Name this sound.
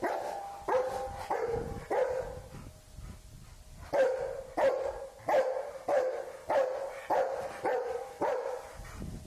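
dog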